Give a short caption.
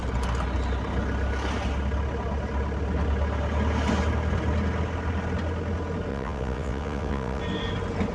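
Car engine and road noise heard from inside the cabin while driving, a steady hum with a few light clicks.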